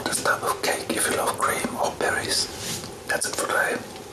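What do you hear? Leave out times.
A man whispering close to the microphone.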